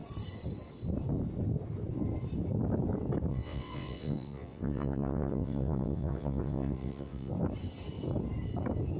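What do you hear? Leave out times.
Diesel-electric multiple unit train running on curving track, heard from an open coach doorway: a steady rumble of wheels on rails, broken again and again by high-pitched wheel squeal as the train takes the curves.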